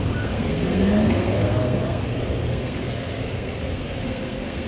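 Cars pulling away through an intersection, one engine rising in pitch as it accelerates about a second in; the traffic noise fades steadily and cuts off at the end.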